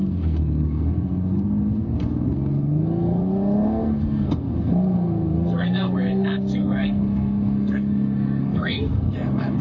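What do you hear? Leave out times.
Turbocharged Nissan 370Z Nismo's VQ37 V6 heard from inside the cabin on the move.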